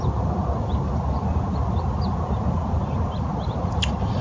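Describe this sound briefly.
Scattered short chirps of small birds over a steady low outdoor rumble.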